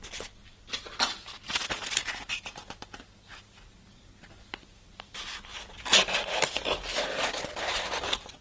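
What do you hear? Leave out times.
Unpacking by hand: a small cardboard box being opened and bubble wrap rustling and crinkling around aluminium parts.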